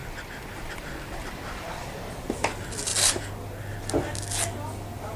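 A few brief rustles and scuffs, then a steady low hum of a shop's refrigeration that sets in about halfway through.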